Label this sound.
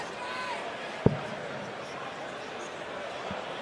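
dartboard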